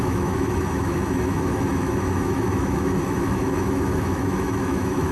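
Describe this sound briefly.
Goodman gas furnace firing on a call for heat.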